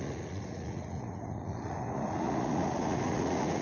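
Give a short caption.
Small Black Sea waves breaking and washing up a sand beach.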